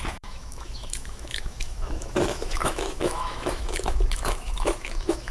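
Crunchy eating sounds: plastic spoons clicking and scraping in cups as yogurt is stirred with crunchy cereal and dried fruit, mixed with chewing. Short, irregular clicks and crunches, with a brief break about half a second in.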